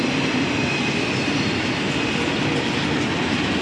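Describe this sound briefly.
Double-stack container train rolling past, its well cars' wheels on the rail making a steady rumble and clatter.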